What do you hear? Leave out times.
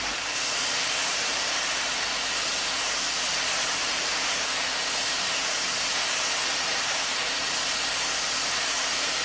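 Peanut roasting machine running.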